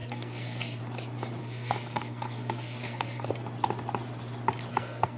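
Fingers stirring and squishing a thin, watery slime mix of glue, water, borax and blue food colouring in a plastic tub: irregular small wet clicks and smacks, several a second, the sharpest about three seconds in, over a steady low hum. The mix is still runny, short of glue.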